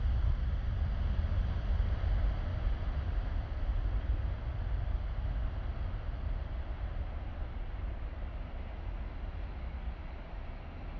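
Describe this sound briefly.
Airbus A330-200 jet engines, Rolls-Royce Trent 700 turbofans: a high whine as the aircraft rolls past.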